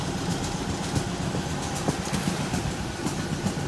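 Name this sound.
boat engine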